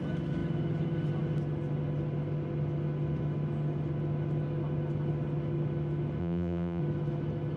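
Steady cabin drone of a Boeing 737-800 taxiing after landing: the idling engines and cabin air running as an even hum with a few constant low tones.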